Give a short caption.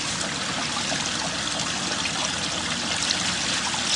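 Steady rushing of running water, an even noise with no breaks.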